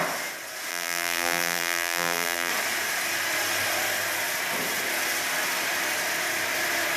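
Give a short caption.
Multi-blade rip saw, a row of circular blades on one shaft, running loud and steady as it cuts wood fed in on its conveyor, with a steady motor hum underneath.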